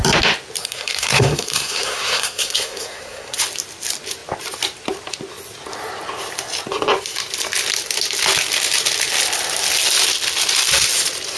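Plastic shrink-wrap crinkling and tearing as it is peeled off a cardboard box set by hand, in irregular crackles with a few sharp clicks near the start and a busier stretch of crackling later on.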